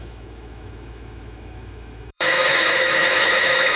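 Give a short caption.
Two light clicks.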